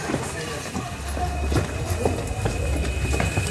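Hurried footsteps of a group of people on a concrete alley, an irregular run of knocks and scuffs over a low rumble from the moving handheld microphone.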